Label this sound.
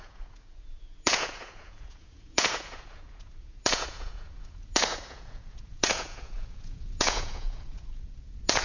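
pistol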